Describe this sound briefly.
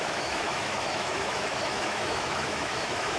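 Shallow river at its low summer level rushing steadily over and around rounded boulders, a continuous even splashing and burbling of water through a rocky riffle.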